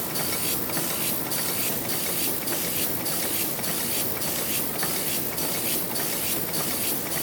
Williams Press, Maidenhead, Windsor and Maidenhead, UK - The sound of my book covers being printed
This is a longer recording of the Heidelberg Speedmaster printing 2,000 covers for my book, The KNITSONIK Stranded Colourwork Sourcebook.
2 October, 13:50